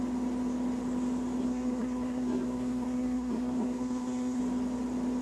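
A steady, unchanging electrical hum with a faint hiss beneath it.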